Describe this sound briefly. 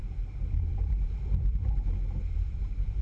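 Small boat under way: the outboard motor runs steadily under a low rumble of wind on the microphone and water rushing past the hull.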